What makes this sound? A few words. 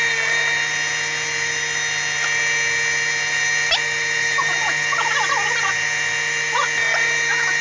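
sewing machine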